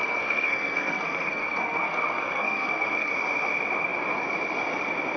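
Military jet fighter engines running on the flight line: a steady rush with a high, unchanging whine.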